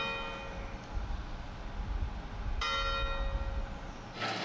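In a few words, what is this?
church bell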